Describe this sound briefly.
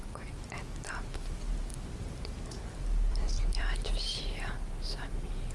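A woman whispering close to the microphone, with many small sharp clicks scattered through the whispers.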